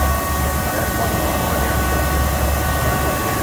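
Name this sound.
machinery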